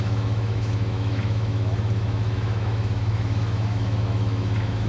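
Ship's engine running: a low, steady hum with several steady tones above it. Faint short high chirps come through a few times.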